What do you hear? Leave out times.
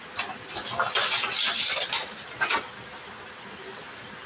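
Sheets of paper being handled and leafed through.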